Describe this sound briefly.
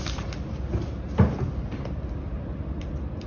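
A white paper gift bag being folded shut and sealed with a sticker: paper rustling and creasing, with many small irregular taps and clicks on the countertop.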